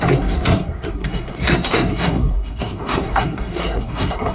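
Irregular clicks, knocks and scrapes of a central heating flush adapter being worked onto the isolating valves of a Fernox Omega magnetic filter.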